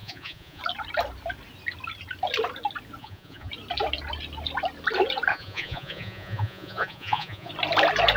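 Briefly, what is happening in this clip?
A hand stirring molasses and microbe solution in a plastic drum.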